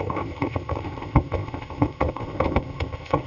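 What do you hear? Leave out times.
Constant hissing spatter of water spray hitting the sea surface beside a fishing boat under way, over a steady low rumble from the boat.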